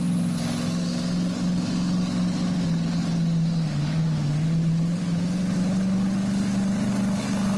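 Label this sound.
truck engine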